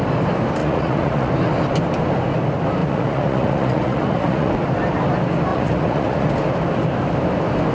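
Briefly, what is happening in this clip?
Steady jet airliner cabin noise: a constant low drone of engines and airflow that holds an even level throughout, heard during the descent.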